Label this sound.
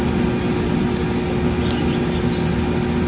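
hum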